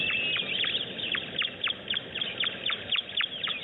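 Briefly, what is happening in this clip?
Wild birds chirping and calling in the bush.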